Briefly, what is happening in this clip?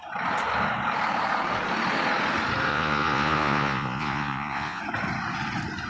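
Diesel tractor unit pulling a tipper semi-trailer, driving slowly past close by, its engine running steadily.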